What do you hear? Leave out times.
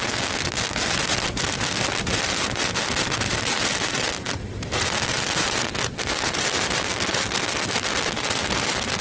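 15 cm colour sparklers burning with a steady fizzing, crackling hiss, broken by a few short gaps.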